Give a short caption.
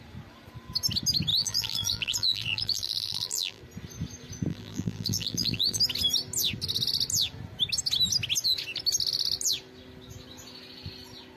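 European goldfinch singing in repeated phrases of rapid, high twittering and tinkling notes.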